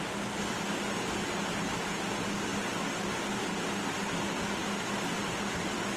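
Steady indoor background noise: a constant low hum under an even hiss, with no distinct events, typical of a running fan.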